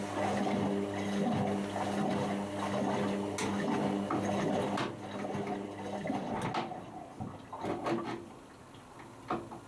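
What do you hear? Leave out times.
Indesit IWC6165 washing machine tumbling its wash: a steady motor hum with water sloshing in the drum and occasional clicks.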